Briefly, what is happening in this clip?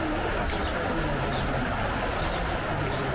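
Outdoor ambience: a steady rushing background noise with small birds chirping.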